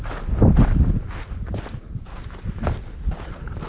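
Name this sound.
footsteps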